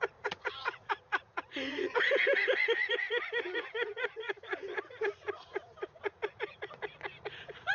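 Prolonged laughter: a fast, even run of short 'ha' bursts. A second, higher-pitched laugh joins about two seconds in and fades out a few seconds later.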